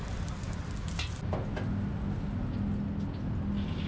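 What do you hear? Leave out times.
Metal wok spatula scraping and clanking against a carbon-steel wok as fried rice is scooped out and onto a plate, over a steady low rumble.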